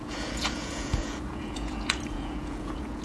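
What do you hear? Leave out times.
Eating sounds from people eating by hand: chewing and soft wet squishing.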